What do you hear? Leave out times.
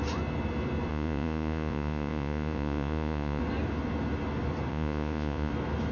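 Steady drone of an airliner's cabin in cruise: engine and airflow noise heard from inside, with a constant low rumble and a few steady hum tones over it.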